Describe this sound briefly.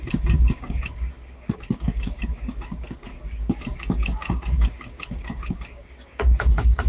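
A paintbrush dabbing acrylic paint onto a canvas on a wooden easel: irregular soft taps and dull thumps.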